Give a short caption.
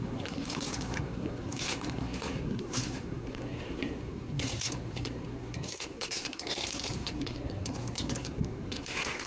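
Plastic clothes hangers clicking and scraping along a metal clothing rail as garments are slid aside one at a time, in irregular sharp clicks, sometimes a few in quick succession.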